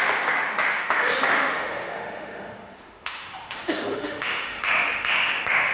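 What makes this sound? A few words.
applause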